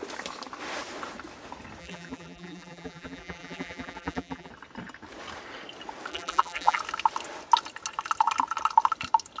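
Coffee being pressed by hand through a plunger coffee press, with liquid trickling into the cup. From about six to nine seconds in comes a dense run of crackling, squeaky sputters.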